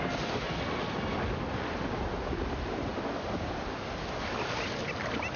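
Storm sea and wind: a loud, steady rush of waves and surf, with a few short high chirps near the end.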